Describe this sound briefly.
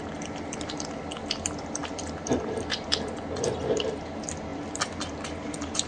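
Two young kittens eating soft weaning food from bowls: irregular wet smacking and chewing clicks over a steady low room hum.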